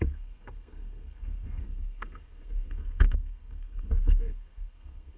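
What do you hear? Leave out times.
Handling noise on an action camera held against rough tree bark: a loud, uneven low rumble full of knocks and scrapes.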